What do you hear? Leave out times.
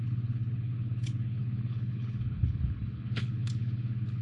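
A steady low hum of room noise, with scattered faint clicks and a short rustle of small plastic model parts and wire leads being handled.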